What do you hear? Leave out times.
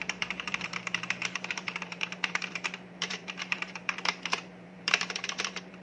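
Typing on a backlit mechanical keyboard.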